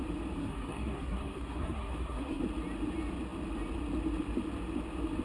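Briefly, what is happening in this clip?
Steady rush of flowing river water over rapids, even and unbroken.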